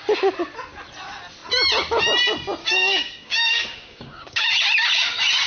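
Parrots calling: a series of short, loud, repeated calls starting about one and a half seconds in, then harsh screeching from about four and a half seconds in.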